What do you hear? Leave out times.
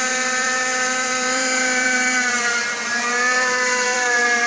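Whine of radio-controlled model aircraft, a helicopter and a homemade tricopter, in flight.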